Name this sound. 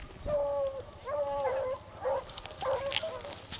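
beagle pack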